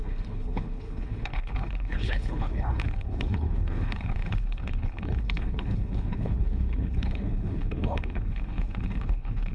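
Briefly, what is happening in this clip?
Small car's engine and tyre noise heard from inside the cabin while driving, a steady low drone.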